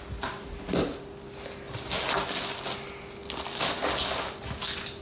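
Soft rustling and light taps of hands and clothing as two people sign, with one sharp tap about a second in, over a faint steady hum.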